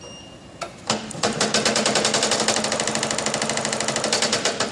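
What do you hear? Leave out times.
Spangle film motif punching machine cycling at high speed.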